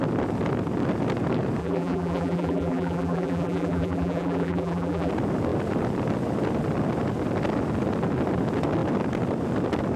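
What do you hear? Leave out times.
Steady, loud wind rush on the microphone of a rider moving along on a Vespa 300 scooter, with no clear engine note through it.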